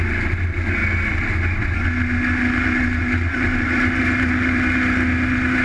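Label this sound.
race car engine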